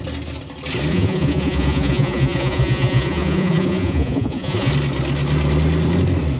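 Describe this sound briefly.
1985 Chevy K10 pickup's engine revving in repeated bursts as the truck is driven to climb onto ramps, which is hard because there is no weight on the rear wheels.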